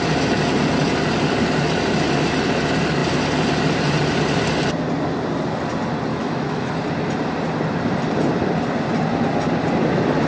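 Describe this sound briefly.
Loud, steady engine noise of jet aircraft and ground equipment on a flight line.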